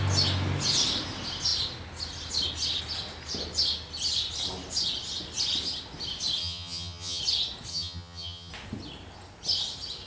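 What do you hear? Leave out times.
Small birds chirping.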